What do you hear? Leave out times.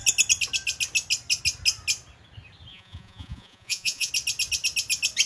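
Caged long-tailed shrike (cendet) singing loudly: runs of single sharp chirps alternating with long, dense chattering rattles, mixing in mimicked calls of other birds such as the Eurasian tree sparrow.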